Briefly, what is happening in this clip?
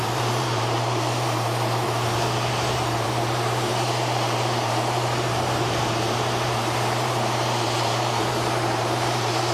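Spray gun hissing as it sprays shellac-based primer, over the steady low hum of the sprayer's air supply.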